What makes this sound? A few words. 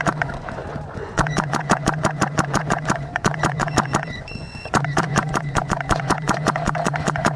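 paintball marker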